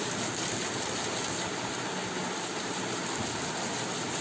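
Soaked palmyra palm seed rubbed by hand against a woven bamboo basket: a steady scraping as the fruit pulp is worked out through the weave.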